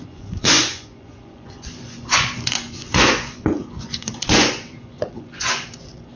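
Box cutter slitting the packing tape on a cardboard box: short scratchy strokes of the blade through tape and cardboard, with three sharp knocks from handling the box.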